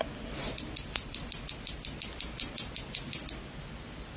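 Light, even clicking taps, about six a second, of an old makeup brush being tapped to sprinkle fine glitter onto a nail. The tapping starts about a second in and stops about a second before the end.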